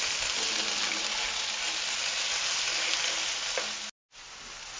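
Chicken breast pieces sizzling as they fry in hot oil in a Petromax FP40 cast-iron pan. The sound briefly cuts out about four seconds in, then comes back a little quieter.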